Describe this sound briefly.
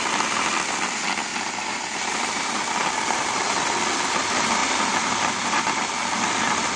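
Scott's 24-volt cordless electric chainsaw running under load as its chain cuts into wood.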